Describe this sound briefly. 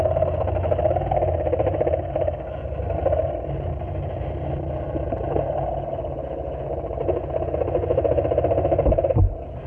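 Porter Cable scroll saw running, its blade cutting wood in a fast, steady chatter as the board is fed through.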